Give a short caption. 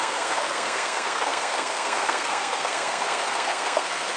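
A small, shallow stream running over rocks, a steady, even rush of splashing water.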